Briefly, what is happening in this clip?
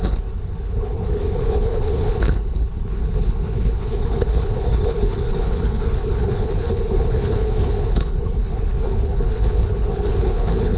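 Wind rushing over an action camera's microphone and road bike tyres humming on asphalt at about 25 mph, a steady loud rumble. A few sharp clicks fall here and there.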